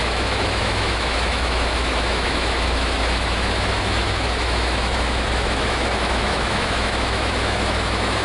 stream, On the bridge, Lawn mower, Binaural recordings, Sony PCM D100+ Soundman OKM II